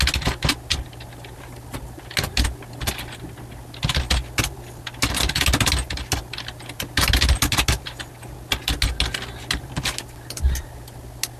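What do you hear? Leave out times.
Typing on a computer keyboard: irregular bursts of key clicks with short pauses between them.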